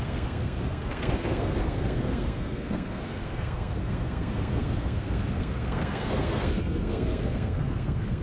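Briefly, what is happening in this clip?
Snowboard sliding and scraping over snow at speed, with wind rushing on a GoPro Hero 7 Black's microphone.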